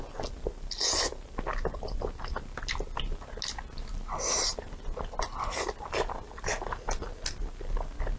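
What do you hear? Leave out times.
Close-miked eating: a person chewing and slurping noodles, with irregular wet mouth clicks and several louder drawn-in slurps.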